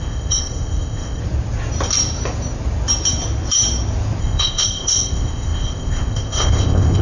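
A short iron bar and its snap clip being hooked onto the top pulley of a cable machine: a series of sharp, ringing metal clinks, irregularly spaced, starting about two seconds in.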